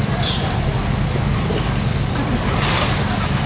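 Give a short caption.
Outdoor ambience: a steady high-pitched insect drone over a low steady rumble.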